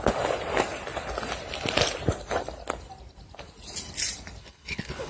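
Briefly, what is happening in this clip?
Rummaging through a small purse pocket: rustling and crinkling of the items inside, with scattered sharp clicks and taps as things are handled and pulled out.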